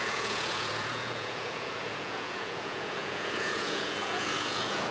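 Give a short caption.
City street traffic.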